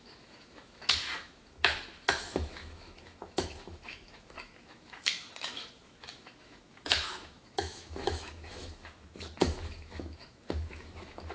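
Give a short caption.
A plastic spoon clicks and scrapes against a food tray as leftover burrito filling is scooped up.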